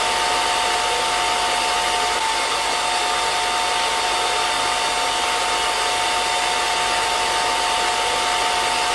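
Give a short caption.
Handheld hair dryer drying long hair.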